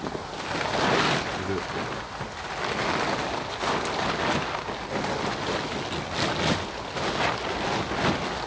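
Plastic tarpaulin rustling and crinkling as it is handled and its bottom edge pulled into place, with a louder rustle about a second in.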